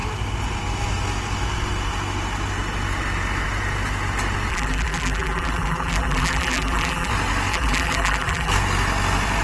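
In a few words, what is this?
tractor engine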